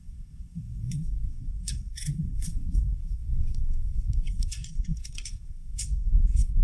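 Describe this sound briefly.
Hands handling a chrome ratchet head while a thin pointed tool works at it: scattered small metallic ticks and scrapes.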